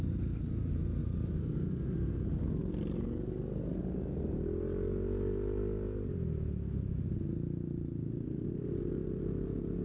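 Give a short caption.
Yamaha NMAX 155 scooter's single-cylinder engine running under way, its pitch rising and falling several times as it speeds up and eases off.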